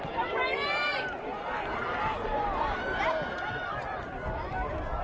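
Several voices shouting and calling out over one another, with one loud, drawn-out shout about half a second in.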